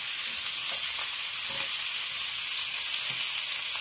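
Masala-marinated red snapper frying in hot oil on a flat iron pan: a steady sizzle with a few faint pops.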